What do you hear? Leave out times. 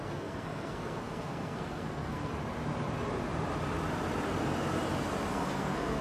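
Steady background noise of road traffic.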